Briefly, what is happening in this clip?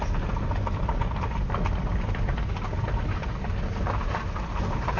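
Car interior while driving slowly over a rutted, snow- and slush-covered lane: a steady low rumble of engine and tyres.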